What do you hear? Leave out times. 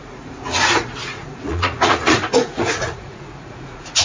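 Handling noise from the parts of an opened induction cooker: the plastic housing and copper coil assembly being moved about, with scattered clicks and knocks and stretches of rubbing and scraping.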